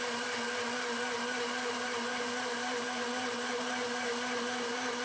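Electric countertop blender running at a steady speed, blending a thin yogurt-and-water drink, with an even motor hum that holds one pitch.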